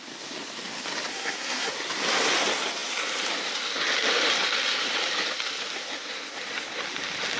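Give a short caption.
Edges scraping and hissing over hard-packed snow as the camera-holder slides down a groomed slope, mixed with wind on the microphone, swelling and fading in long surges.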